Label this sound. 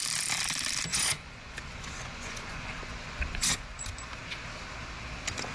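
power ratchet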